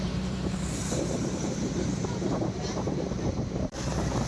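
A boat's engine running with a steady low drone, with wind buffeting the microphone and water splashing past the hull; the sound breaks off for an instant near the end.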